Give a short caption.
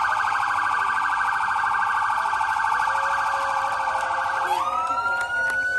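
Police motorcade escort siren sounding in a rapid, steady warble.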